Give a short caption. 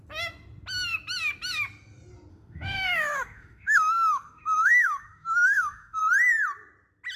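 Black-throated laughingthrush singing.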